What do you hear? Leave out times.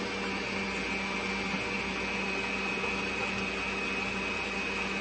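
Electric stand mixer whisking eggs in a stainless steel bowl, the motor running steadily.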